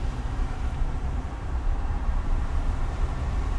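Steady road noise inside a moving car's cabin: a low rumble from the engine and tyres running on a wet road.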